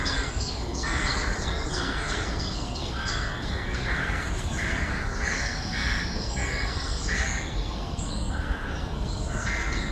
Soundscapes > Nature
An ambience recording at Middleton Lakes, Staffordshire. Day time. Recorded with a Zoom F3 and 2 Em272Z1 Omni directional mics.
recording, nature, field, birds, ambience